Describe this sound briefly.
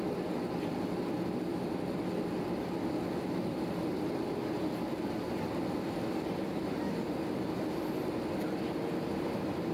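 Steady cabin noise of an Airbus A320-214 descending on approach, heard at a window seat over the wing: the hum of its CFM56-5B engines mixed with airflow rush, even and unbroken.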